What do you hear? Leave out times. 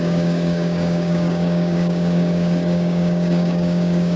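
Tiller-steered outboard motor on a small open fishing boat running at a steady cruising speed, heard from on board: one even, unchanging drone that holds its pitch throughout.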